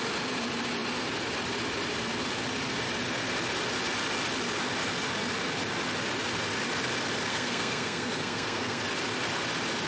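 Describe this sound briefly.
Freight train of stake flat wagons running past at speed: a loud, steady noise of wagon wheels on rails.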